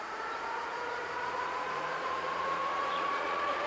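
ATR 220 diesel multiple unit approaching, growing steadily louder, with a whine that slowly rises in pitch.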